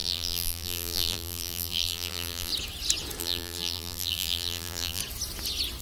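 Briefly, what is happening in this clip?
Many small birds chirping in a steady chorus, with a few soft knocks from the aluminium pot and its lid being handled.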